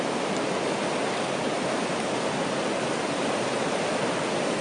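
Swollen mountain river rushing steadily over shallow gravel rapids, running high with meltwater.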